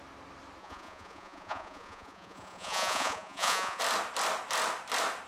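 Cordless impact wrench hammering a core-support mounting bolt into the frame in about seven short bursts, starting about two and a half seconds in. A single clack comes before it, about one and a half seconds in.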